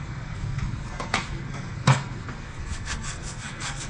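Hand hacksaw sawing metal in short back-and-forth strokes that quicken to three or four a second, cutting a slot into the broken-off piece stuck inside a stainless steel faucet so it can be twisted out. A sharp knock about two seconds in.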